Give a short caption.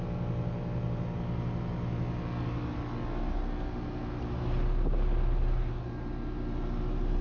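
2011 Bryant Evolution heat pump outdoor units running, the compressor and condenser fan giving a steady hum of several tones.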